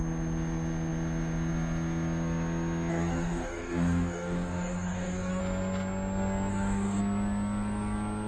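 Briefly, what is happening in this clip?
Spec Miata race car's four-cylinder engine running hard at high revs, its pitch climbing slowly.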